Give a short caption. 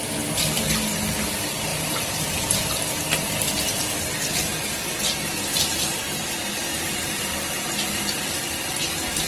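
Water running from a handheld shower head onto a wet Alaskan Malamute's coat and splashing into a bathtub, a steady rush with a faint low hum.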